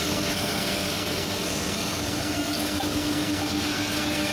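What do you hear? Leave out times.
1325 multi-spindle CNC router cutting a cabinet board: a steady mechanical drone with a few held tones.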